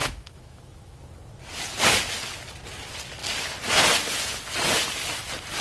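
Footsteps crunching and rustling through dry fallen leaves, one step about every second, after a short pause near the start.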